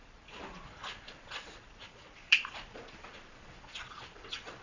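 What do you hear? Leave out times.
Close-up eating sounds: a person chewing and crunching on green papaya salad and lettuce, with scattered sharp mouth clicks.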